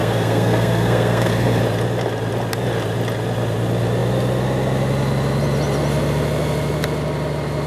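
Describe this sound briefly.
Honda Gold Wing's flat-six engine running steadily under way.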